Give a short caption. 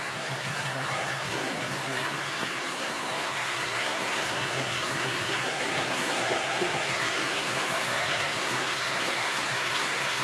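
Model trains running on a layout, among them a Bm 4/4 diesel shunter model pulling freight wagons.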